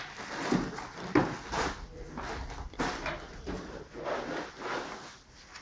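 Irregular scrapes and knocks of floor tiling work: a tiler's tools working tile adhesive in a plastic bucket and setting wood-look ceramic floor tiles, with taps of a rubber mallet.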